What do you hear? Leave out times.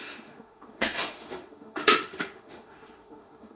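Clinks and knocks of a stainless steel cup and a plastic blender jug being handled, with juice poured from one into the other.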